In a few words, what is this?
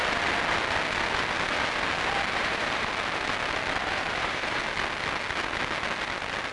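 applause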